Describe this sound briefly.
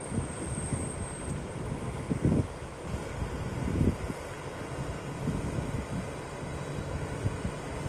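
Rumble of a freight train hauled by a Class 88 locomotive approaching through a station.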